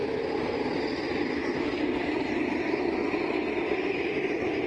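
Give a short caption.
A business jet's rear-mounted jet engines running loud and steady as the jet taxis and turns: a broad rumbling rush with a high whine on top.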